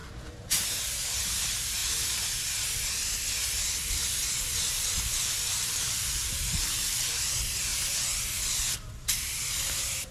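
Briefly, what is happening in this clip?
Compressed-air paint spray gun hissing in passes while spraying base coat.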